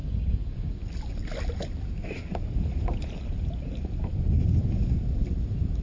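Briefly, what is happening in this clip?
Water lapping and sloshing against the hull of a bass boat, a steady low rumble, with scattered short knocks and clicks as the angler moves about on the deck.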